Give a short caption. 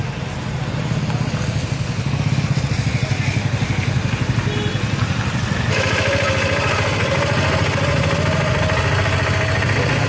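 Street traffic.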